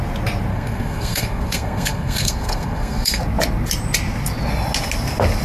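Wooden spatula scraping and tapping on a hoof's acrylic sole as it sets, shaping concavity into it. Short, light clicks and scrapes come at an irregular pace, starting about half a second in.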